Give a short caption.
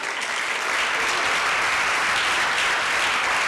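Audience applauding in a theatre.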